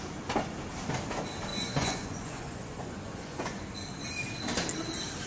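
Passenger train rolling slowly along a station platform. Its wheels squeal in thin, high, steady tones that start about one and a half seconds in, with irregular knocks of the wheels over rail joints.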